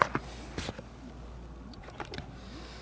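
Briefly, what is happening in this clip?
Fork and knife cutting food in a disposable takeout clamshell container, making irregular scrapes, taps and clicks against the container.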